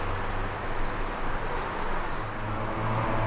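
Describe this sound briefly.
Outdoor city street ambience with steady distant traffic noise.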